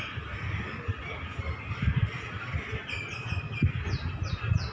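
Passenger coaches rolling slowly past, with a low rumble and irregular low knocks from the wheels. Small birds chirp over it, with a quick run of short falling chirps near the end.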